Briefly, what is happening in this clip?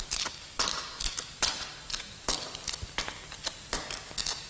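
Footsteps going down cellar steps.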